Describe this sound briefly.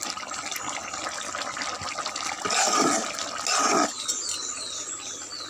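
Curry bubbling in a black iron wok over a wood fire.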